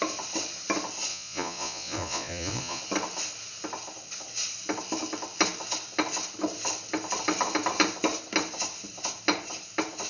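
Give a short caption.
Dried fenugreek leaves being stirred and sautéed in a hot stainless steel pan: a utensil scraping and tapping against the pan's metal bottom in many quick, irregular strokes, over a light sizzle.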